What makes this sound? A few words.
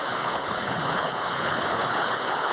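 rain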